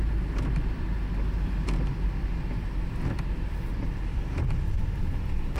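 Steady low rumble of a car's engine and tyres on a wet road, heard from inside the cabin, with a few faint ticks.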